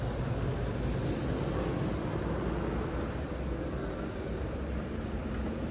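Steady low rumble of motorcycle engines running, with no single bike standing out.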